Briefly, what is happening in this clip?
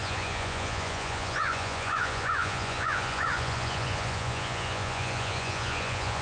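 Birds calling in woodland.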